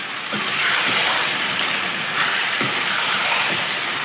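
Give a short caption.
Mutton and potato curry sizzling in a pan as a spatula stirs it, with a steady frying hiss. There are a few sharp knocks of the spatula against the pan.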